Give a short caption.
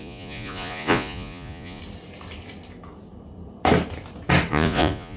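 Chili sauce squeezed from a plastic squeeze bottle into a pot of soup.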